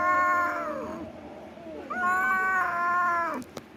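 A domestic cat giving two long, drawn-out meows held at a steady pitch, the second starting about two seconds in. A brief click follows near the end.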